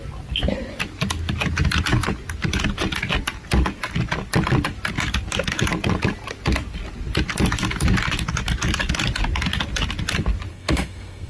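Typing on a computer keyboard: irregular runs of quick key clicks with short pauses between them, ending with one last separate click near the end.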